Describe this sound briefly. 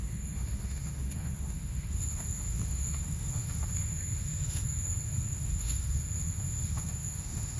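A macaque biting and chewing a ripe green mango, small wet clicks and crunches scattered through. Under it is a steady low rumble and a constant high-pitched whine.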